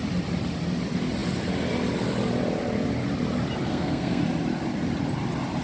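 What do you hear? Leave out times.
City street traffic: car and motorcycle engines running and passing as a steady low rumble.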